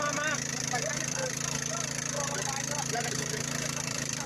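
Distant voices over a steady low hum and a constant high hiss.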